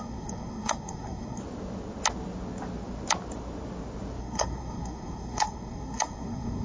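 Computer mouse clicking: seven sharp single clicks, irregularly spaced about a second apart.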